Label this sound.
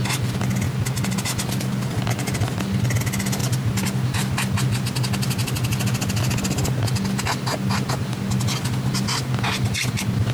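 marker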